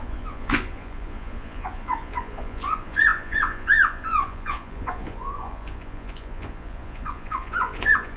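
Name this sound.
puppy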